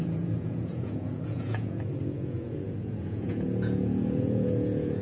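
Small motorcycle engine running steadily, its note rising a little about three and a half seconds in, with a few light clicks over it. The sound cuts off suddenly just before the end.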